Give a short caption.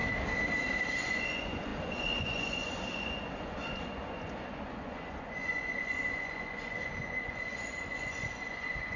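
Diesel locomotive running light past at close range, its engine and wheels loud.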